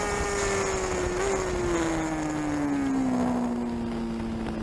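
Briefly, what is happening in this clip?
Racing superbike engine at high revs, heard from a camera mounted on the bike.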